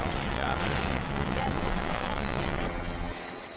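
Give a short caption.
Busy city street traffic close by.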